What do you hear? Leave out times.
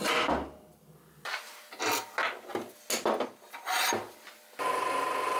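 Short bursts of workshop tool work, cut one after another, with rubbing and power-tool sounds.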